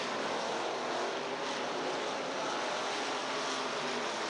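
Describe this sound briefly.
Dirt late model race cars' V8 engines running hard around a dirt oval. Several engines overlap at once, their pitch rising and falling continuously as the cars throttle through the turns and pass by.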